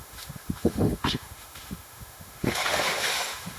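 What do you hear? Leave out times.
A dog bounding through shallow lake water.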